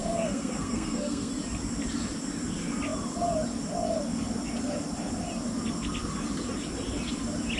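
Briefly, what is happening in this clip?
Steady high-pitched insect trilling with scattered short bird calls throughout, some shrill and some lower, over a low steady hum.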